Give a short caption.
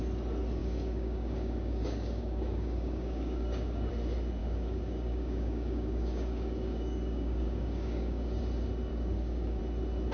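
Steady machinery drone with a deep hum and a constant tone, and scattered light metallic clicks and taps from hand work on the electric motor's mounting.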